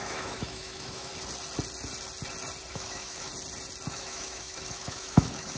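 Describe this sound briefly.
Gas brazing torch flame hissing steadily as flux-coated brazing rod is fed onto a chassis bracket.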